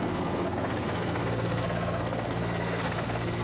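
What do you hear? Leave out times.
Helicopter hovering low and close, its rotor and engine noise blended with the rush of wind and a speedboat's outboard motors.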